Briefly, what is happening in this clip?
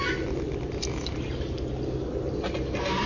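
Outdoor ambience.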